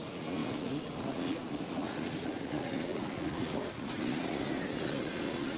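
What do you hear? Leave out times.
Vintage motocross bikes racing on the track, their engines revving up and down as they pass.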